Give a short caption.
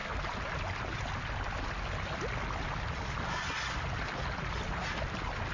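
Steady rushing of a nearby water stream, with a few brief knocks of things being handled on the table.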